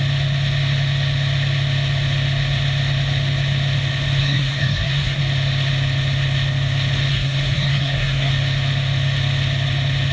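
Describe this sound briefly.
Motorcycle engine running steadily at cruising speed, a constant drone under a rush of wind and road noise.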